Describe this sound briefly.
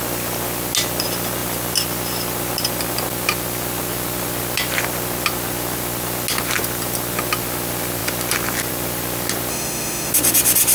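Steel spatula tool scraping over a small bare metal part: scattered short scrapes and sharp ticks.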